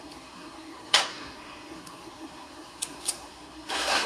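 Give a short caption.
Small copper and brass plasma-torch consumables being pulled apart by hand and set down on a steel tabletop: three sharp metallic clicks.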